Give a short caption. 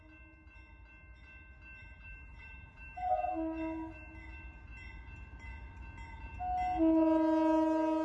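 Diesel locomotive's air horn sounding a chord of several tones at a grade crossing.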